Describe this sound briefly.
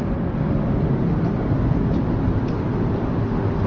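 Steady low rumble of wind on the microphone over open water.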